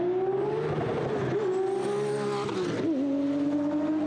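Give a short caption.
Porsche Type 962/70 2.9-litre turbocharged flat-six of a 1985 March 85G GTP racing car.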